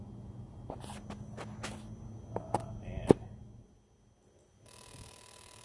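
A phone being set down on the engine gives a few knocks and taps over a low hum, which stops about four seconds in. About a second later a faint, steady electric buzzing starts: the truck's number two fuel injector being pulsed by a scan-tool injector balance test. The injector fires electrically, but it is plugged and lets no fuel through.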